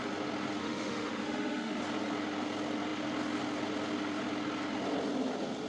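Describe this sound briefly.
Electric dough sheeting machine for samosa sheets running, a steady motor hum from its rollers as dough is fed through.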